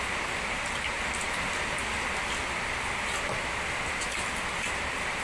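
Small dog chewing a hand-fed piece of roast chicken: a few soft clicks, three of them in the second half, over a faint steady hiss.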